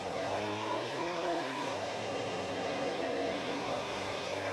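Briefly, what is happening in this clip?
Ford Mustang doing a burnout.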